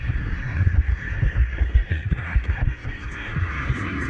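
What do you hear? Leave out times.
Motocross bike engine running hard under racing load, its pitch rising and falling as the throttle is worked, heard from an onboard camera over a rough low rumble.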